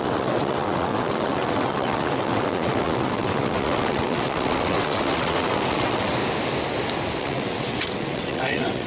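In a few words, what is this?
surf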